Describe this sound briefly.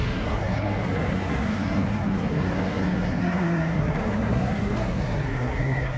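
Ski-Doo MXZ X 850 snowmobile's two-stroke twin engine running at high, steady revs with slight wavering.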